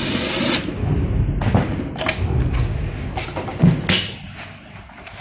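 A cordless drill runs briefly, driving a screw into the barber chair's chrome base plate. Then come several sharp knocks and clunks of metal chair parts being handled, the loudest two close together about four seconds in.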